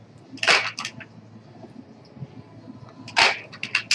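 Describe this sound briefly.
Poker chips clacking together as they are stacked and dropped into a plastic chip rack.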